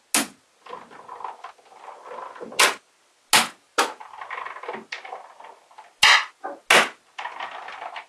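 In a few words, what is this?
magnetic balls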